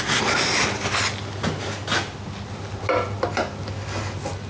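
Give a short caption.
Rag rubbing and wiping against the motorcycle's fuel tank, a rustling scrub.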